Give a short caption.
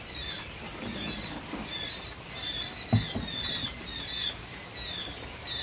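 Many day-old quail chicks peeping without a break, rapid short high chirps overlapping one another. A few knocks sound over them.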